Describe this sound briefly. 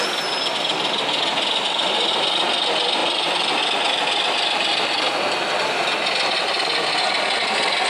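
O-scale model diesel locomotive hauling freight wagons along the track, its running noise and wheel rattle slowly growing louder as it comes closer, with background voices.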